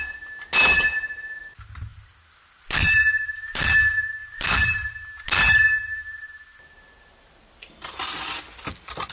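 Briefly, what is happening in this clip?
A baseball bat striking a 10-inch nylon surf fin set in a clear polycarbonate fin box.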